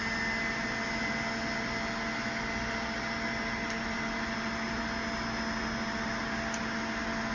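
Steady hum of running machinery, with a low drone and a few fainter higher tones. A couple of faint sharp ticks sound about three and a half and six and a half seconds in.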